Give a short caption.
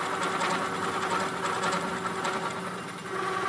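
Metal lathe running with a steel workpiece spinning between chuck and tailstock center: a steady whine of motor and gears, made up of several tones.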